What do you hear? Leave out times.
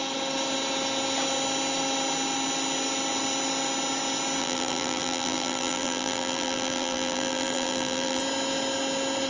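LiteTone vinyl record press running through its pressing cycle: a steady mechanical whine with several held tones.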